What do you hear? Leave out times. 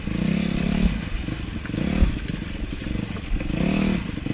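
A 250-class dirt bike's engine running under load on a race lap.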